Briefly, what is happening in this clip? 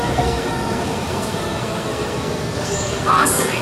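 Inside a Kawasaki C151 metro car: steady running noise, with the traction motor's electric whine slowly falling in pitch as the train slows into a station.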